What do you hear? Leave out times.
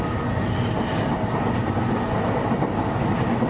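Running sound inside a JR East E233 series 5000 electric commuter train travelling at speed between stations: a steady, loud rumble of wheels on rail with a few faint steady whining tones over it.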